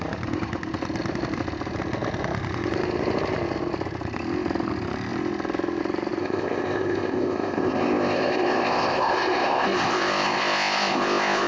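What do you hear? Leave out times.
Sport quad (ATV) engine under throttle.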